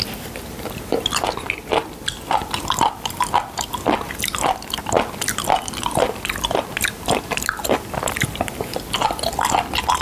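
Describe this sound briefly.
A person chewing raw sliced seafood (sashimi) close to the microphone.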